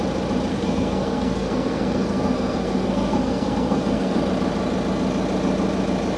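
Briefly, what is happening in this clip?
The boat's generator engine running steadily, a constant even hum; it is the engine that supplies the vessel's lighting and cooking power, while the main engine is stopped.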